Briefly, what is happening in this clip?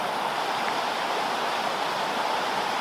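Steady rush of a fast, shallow creek running over rocks and riffles.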